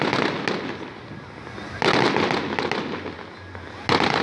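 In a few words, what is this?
fireworks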